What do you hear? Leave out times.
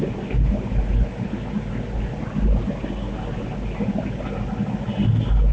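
Steady low rumble of a gas stove burner under a large wok.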